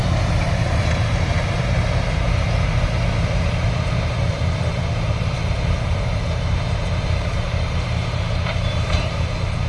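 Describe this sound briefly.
Combine harvester running in standing wheat: a steady low engine and machinery drone with a higher whine that shifts in pitch a couple of times, slowly growing fainter as the machine moves away.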